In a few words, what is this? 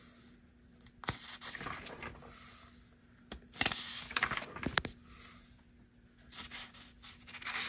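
paper pages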